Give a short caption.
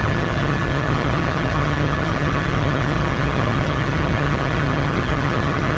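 Valtra tractor's diesel engine idling steadily, a constant low drone.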